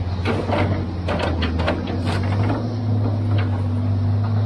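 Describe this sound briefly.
John Deere tracked log loader's diesel engine running under hydraulic load while its grapple picks up and swings logs.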